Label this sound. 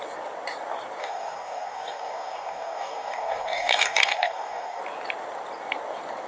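knock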